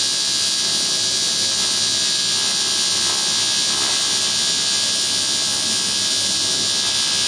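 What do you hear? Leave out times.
TIG welding arc on a metal gate frame.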